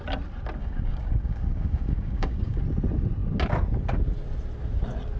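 Wind buffeting the microphone and choppy water slapping against a small fishing boat's hull, with a handful of sharp slaps or knocks, the loudest a pair a little before and after three and a half seconds in.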